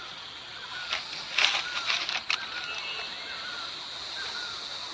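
Outdoor ambience: a bird repeating short warbling chirps about once a second over a steady high-pitched drone, with a few brief rustling clicks about two seconds in.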